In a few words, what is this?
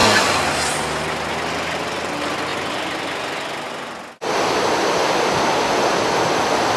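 truck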